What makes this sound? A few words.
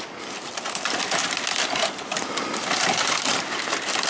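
branches snapping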